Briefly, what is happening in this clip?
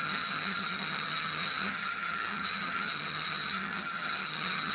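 Motors and propellers of an SK450KK2 quadcopter, picked up by a camera mounted on the frame: a steady buzzing whine with several pitches held together.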